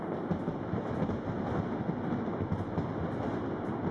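Fireworks display: a continuous, unbroken rumble of many aerial shell bursts overlapping, with sharp cracks standing out every half second or so.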